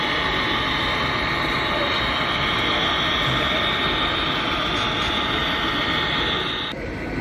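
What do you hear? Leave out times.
HO-scale model trains running on an exhibition layout under the steady background hubbub of a busy hall.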